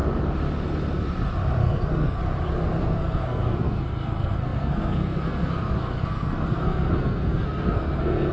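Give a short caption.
Motor scooter riding along, heard from the scooter itself: its small engine running with a heavy low rumble of road and wind noise, the engine note rising briefly a couple of times.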